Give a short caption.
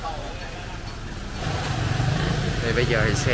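Street traffic: motorbike engines and a small truck running close by.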